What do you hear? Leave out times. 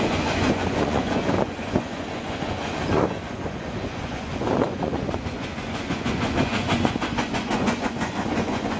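Freight cars of a manifest train (covered hoppers, tank cars, a gondola) rolling past: a steady rumble of steel wheels on rail, with scattered clicks and knocks as the wheels cross rail joints.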